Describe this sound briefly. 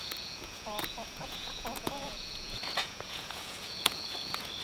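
Chickens clucking.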